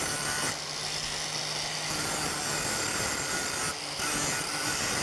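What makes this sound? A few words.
angle grinder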